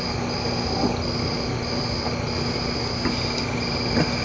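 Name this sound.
insect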